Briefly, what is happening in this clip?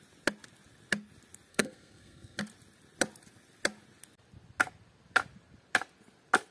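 Hatchet chopping into an upright split half-log to hew it flat for a wooden plate.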